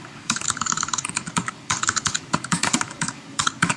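Typing on a computer keyboard: an irregular run of quick key clicks as a terminal command is typed.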